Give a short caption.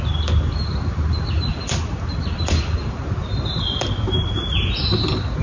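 Small campfire of sticks crackling, with a few sharp pops.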